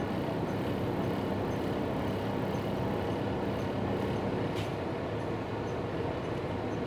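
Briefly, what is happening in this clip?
Cabin noise inside an MCI J4500 coach with its Detroit Diesel DD13 engine and Allison automatic, slowing off a highway ramp.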